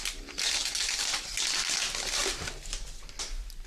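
Foil trading-card pack being crinkled and torn open, with the cards then slid out and handled: a run of irregular rustles and crinkles.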